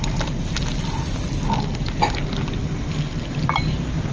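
Hot milky tea being poured from a pan through a metal tea strainer into cups: liquid trickling, with a few light clicks.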